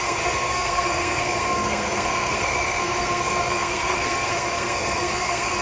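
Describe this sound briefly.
KitchenAid stand mixer running its meat grinder and sausage stuffer attachment, a steady motor whine as ground sausage meat is pushed down the hopper with the plunger. The meat is filling the stuffing tube to drive the air out before the casing goes on.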